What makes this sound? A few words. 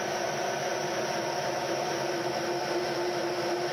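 engine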